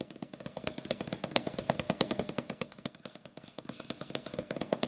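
A fast, uneven run of sharp clicks and knocks, several a second.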